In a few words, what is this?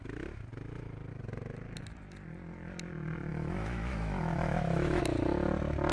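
motorcycle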